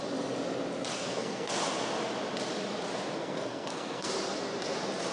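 Badminton rally: a racket strikes the shuttlecock about six times, roughly once a second, each hit a sharp crack with a short echo in a large hall. A steady background of hall noise runs underneath.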